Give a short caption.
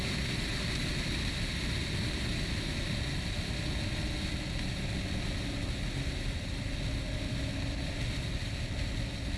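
A vehicle travelling on the road: a steady rush of wind and road noise with an engine's note that slowly rises and falls underneath.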